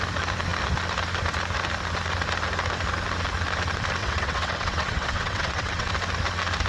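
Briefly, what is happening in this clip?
Small motorcycle cruising at a steady speed: the engine's low hum under a constant rush of wind on the microphone, without any rise or fall in pace.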